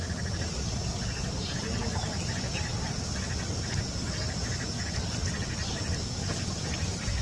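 Short, pulsed animal calls repeating every half second to a second, over a steady high-pitched hiss and a low rumble of outdoor background noise.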